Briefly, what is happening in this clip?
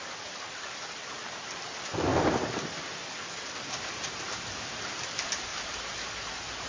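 Steady rush of falling water.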